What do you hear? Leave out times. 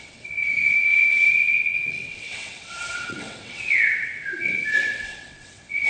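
Short, high whistled notes, many sliding quickly downward and a few held steady.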